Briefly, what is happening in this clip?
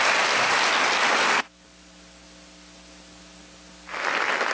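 Audience applauding.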